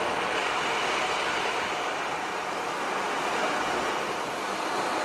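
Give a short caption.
Small jet engine running steadily.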